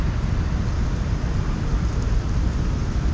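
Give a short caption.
Maid of the Mist tour boat under way: a steady low rumble with an even rushing hiss of wind and water.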